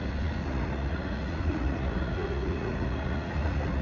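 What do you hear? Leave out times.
Class 66 diesel locomotive 66780 hauling a train of hopper wagons past.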